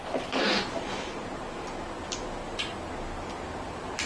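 A survival bracelet's ferro rod being struck with its scraper to throw sparks: one short rasp about half a second in, then two faint ticks past the middle.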